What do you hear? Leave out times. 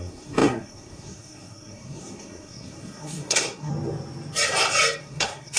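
A slotted spatula scraping and rubbing across the bottom of a metal pan in several short strokes.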